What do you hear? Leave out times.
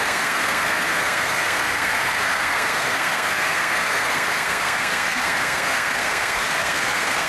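Heavy rain pouring down steadily: a dense, even hiss that holds without a break.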